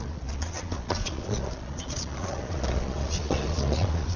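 Skatepark sound: a low rumble like skateboard wheels rolling on concrete, with scattered light clicks and one sharp clack a little past the middle.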